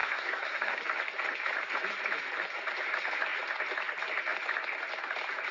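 An audience applauding: dense, steady clapping throughout.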